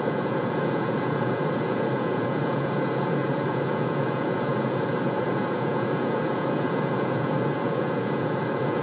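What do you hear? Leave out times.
White-noise track: a loud, even, unchanging rush with most of its weight low in pitch.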